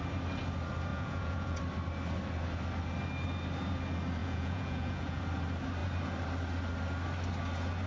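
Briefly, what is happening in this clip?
Liebherr 984 crawler excavator working: its diesel engine and hydraulics run under load with a steady, loud low drone as it digs, swings and dumps a bucket of earth into a dump truck.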